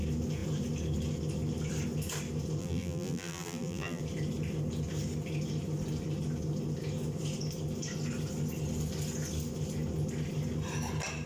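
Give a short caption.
Steady hum of a kitchen range hood's extractor fan over chicken frying in oil in a pan on a gas stove, with a few clinks of metal tongs and utensils against the pan.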